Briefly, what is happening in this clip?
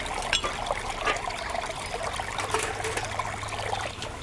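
Stream water trickling over stones.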